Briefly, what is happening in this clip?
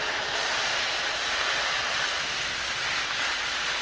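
Steady, even whirring hiss of several battery-powered Tomy toy trains running together on plastic track.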